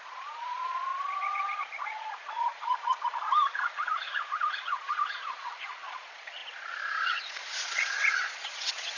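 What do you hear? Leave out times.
Green pigeons (punai) calling in a tree: short phrases of whistled, warbling notes, the first ones rising in pitch.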